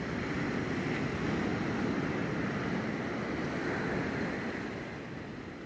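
Small Gulf waves washing against the concrete pilings under a pier: one swell of water noise that builds over the first two seconds and fades away by about five seconds.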